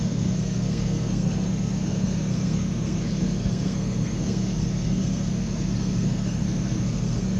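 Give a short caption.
Steady engine drone and tyre and road noise inside a moving vehicle's cabin at highway speed.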